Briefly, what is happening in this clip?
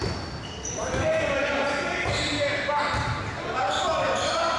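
Voices calling and shouting across a large, echoing sports hall during a basketball game, with a basketball being dribbled on the court.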